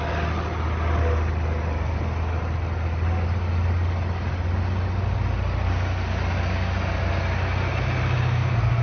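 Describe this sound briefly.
Tractors' diesel engines running as the tractors drive slowly past one after another.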